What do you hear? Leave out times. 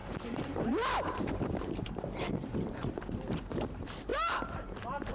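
A police officer's body camera jostling during a foot chase: a quick run of footfalls and knocks.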